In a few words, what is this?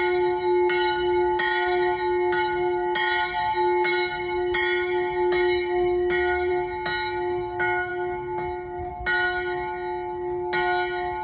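church bell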